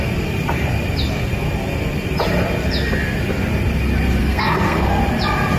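Small birds chirping: short, high, falling chirps about once a second, over a low steady background rumble.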